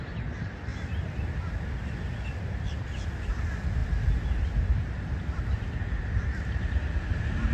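Wind buffeting the microphone as an uneven low rumble, with a few faint bird calls in the background.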